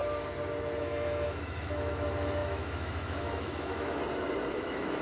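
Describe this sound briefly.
Passenger train passing: its horn chord drops in pitch as the locomotive goes by.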